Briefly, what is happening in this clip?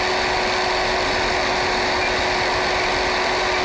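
Electric hand drill serving as the spindle of a homemade milling machine.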